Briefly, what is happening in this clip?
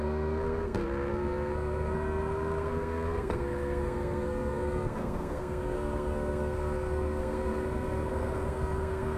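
Aprilia Tuono V4 1100 Factory's V4 engine through an SC Project S1 exhaust with no catalytic converter, heard from inside the rider's helmet. The engine note falls for long stretches, broken by several sudden steps up.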